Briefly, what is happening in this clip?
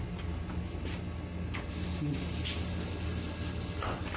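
Parotta dough sizzling on a hot flat tawa griddle over a steady low hum, with a few sharp knocks.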